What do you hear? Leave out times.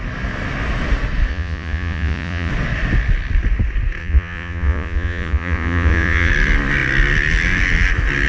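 Motocross dirt bike engine revving up and dropping back again and again as it is ridden hard around the track, with wind rumbling on the onboard camera's microphone.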